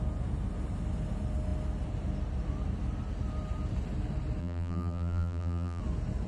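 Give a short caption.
Steady, loud rumbling noise of wind and ship machinery on a tanker's open deck, with a faint, wavering high tone that rises and falls a few times.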